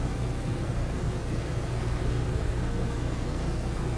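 Steady, even hiss with a faint low hum underneath: background noise of the recording in a pause between sentences, with no distinct event.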